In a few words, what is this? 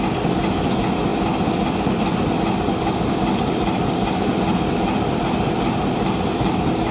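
train engine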